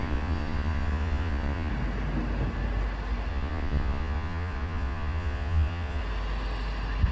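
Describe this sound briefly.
Diesel trains' engines running at a station, a steady low rumble under open-air hiss, as a train pulls away into the distance.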